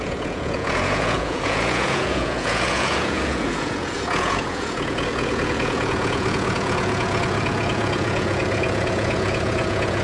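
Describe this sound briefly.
MTZ-82 tractor's four-cylinder diesel engine running on its first run after a piston group replacement.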